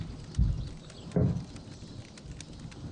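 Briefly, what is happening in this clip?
Wood fire crackling in an open fire pit with small sharp pops, and a few dull knocks on wood.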